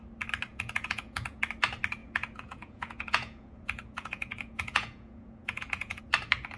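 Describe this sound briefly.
Custom-built KBD75 V3.1 mechanical keyboard being typed on.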